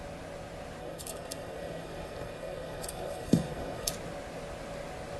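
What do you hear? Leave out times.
Steel tape measure being drawn out and handled against an MDF part: scattered light metallic clicks and scrapes.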